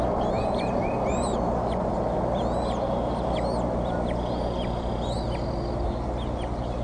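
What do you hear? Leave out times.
Newly hatched bald eaglets peeping as they are fed.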